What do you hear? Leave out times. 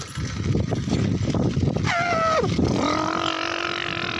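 Bicycle ridden over a bumpy gravel track, a steady rolling rumble with small knocks and rattles.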